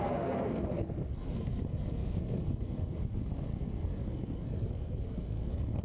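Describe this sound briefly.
Wind rushing over an action camera's microphone on a paraglider in flight.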